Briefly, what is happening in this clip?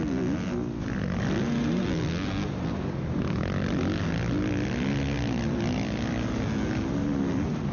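Motocross dirt bike engine being raced, revving hard and falling back again and again.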